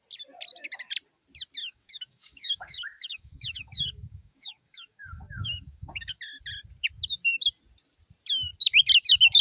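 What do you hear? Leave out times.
Kecial kuning, a yellow white-eye, singing without pause.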